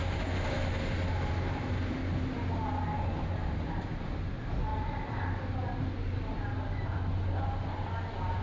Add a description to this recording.
At the train station platform, Train arrives at the station